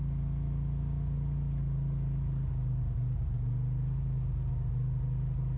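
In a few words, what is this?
UTV engine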